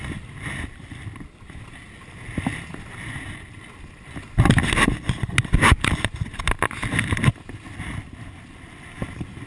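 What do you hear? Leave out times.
Water lapping and sloshing against a stand-up paddleboard with the splash of paddle strokes.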